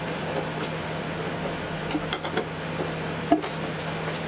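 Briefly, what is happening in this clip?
Hex nuts being threaded onto screws and tightened with a wrench on a stepper motor's plywood mount.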